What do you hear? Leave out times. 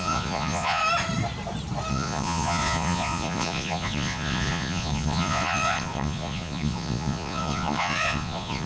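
Chickens clucking.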